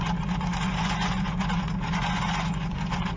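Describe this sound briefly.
Steady engine-like mechanical rumble.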